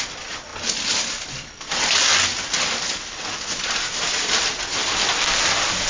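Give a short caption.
Protective cover being slid off the screen of a new iMac.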